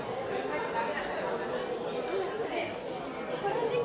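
Crowd chatter: many people talking at once in a large indoor space, a steady murmur with no single voice standing out.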